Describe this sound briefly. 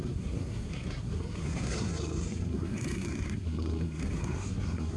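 Domestic cat purring close up: a faint, steady low rumble.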